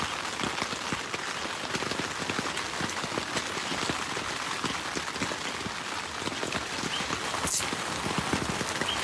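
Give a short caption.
Rustling and scratching of fabric and shoes as socks and velcro-strapped sneakers are pulled on, a fine crackle of many small ticks.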